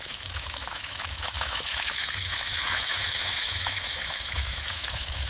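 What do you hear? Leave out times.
Fish frying in hot oil.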